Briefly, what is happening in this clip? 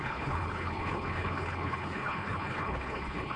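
Tabletop wet grinder running steadily, its stone roller turning in the rotating steel drum as it grinds soaked urad dal into a smooth, butter-like idli batter.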